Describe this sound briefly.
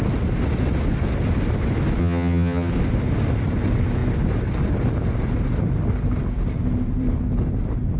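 Steady rush of wind over the microphone of a moving rider's camera, mixed with tyre and road noise.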